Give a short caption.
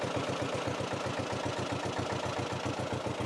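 Bulldozer engine running steadily with an even, rapid beat.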